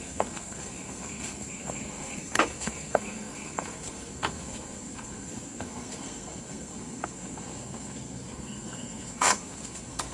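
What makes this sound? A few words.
insects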